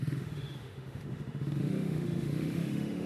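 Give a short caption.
City street traffic.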